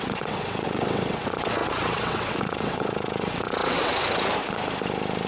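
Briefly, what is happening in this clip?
Domestic cat purring while its chin and cheeks are scratched.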